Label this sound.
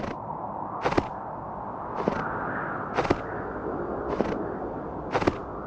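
footsteps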